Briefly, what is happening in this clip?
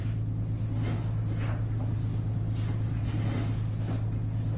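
Truck engine idling with a steady low hum, with scattered knocks and footsteps on the truck's wooden floor.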